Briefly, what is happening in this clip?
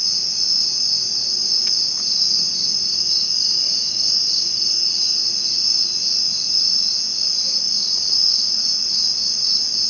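A chorus of night insects: a steady, high-pitched, rapidly pulsing trill, with a fainter, lower steady trill that comes and goes.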